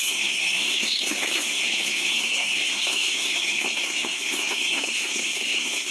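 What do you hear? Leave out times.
Dense, continuous peeping chorus of a large flock of 15-day-old broiler chicks, thousands of high calls blending into one unbroken din.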